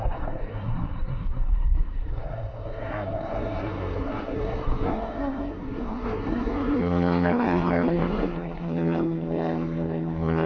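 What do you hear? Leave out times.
Cessna 172 Skyhawk's four-cylinder Lycoming O-320 engine and propeller droning.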